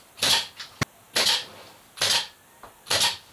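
Pneumatic brad nailer driving brads into wooden trim strips: four short, sharp shots about a second apart, with a fainter click among them.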